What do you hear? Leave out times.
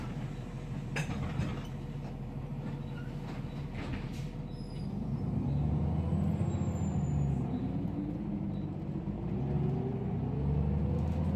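Engine of a 2005 ElDorado National EZ-Rider II transit bus, heard from inside the cabin.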